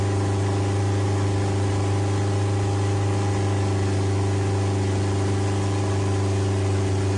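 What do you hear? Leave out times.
Boat engine running steadily at cruising speed, a constant drone.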